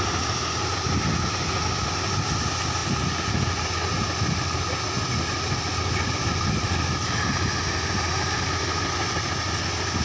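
Combine harvester running steadily while its unloading auger pours threshed wheat out of the spout, an even mechanical drone with a steady whine over it.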